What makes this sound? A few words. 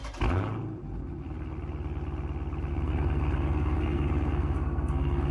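car exhaust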